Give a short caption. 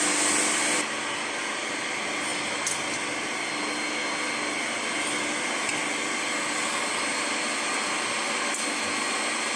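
Double-shaft paddle mixer running at speed, its paddles churning dry powder in a stainless steel trough: a steady machine noise with a strong hiss.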